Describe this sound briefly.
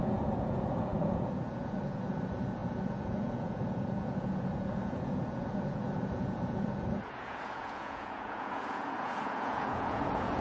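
Volkswagen Passat estate driving.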